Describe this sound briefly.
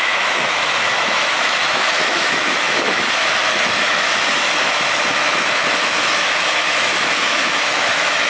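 Diesel engines of large John Deere four-wheel-drive tractors running steadily and loud, with the pitch rising and falling now and then as they rev.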